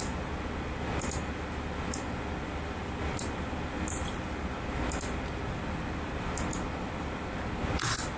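Computer mouse clicking at irregular intervals, some clicks in quick pairs, with one louder, fuller click near the end, over a faint steady hiss.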